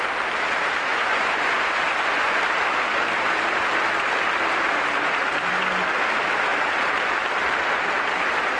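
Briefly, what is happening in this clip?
Theatre audience applauding steadily, a dense sustained clapping.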